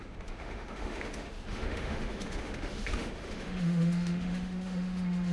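Camera gimbal motor making a steady low buzzing hum, an awful vibrating sound, which comes in about three and a half seconds in. Under it, the rush and rattle of a mountain bike rolling fast down a dirt trail covered in leaves, with a sharp knock just after the start.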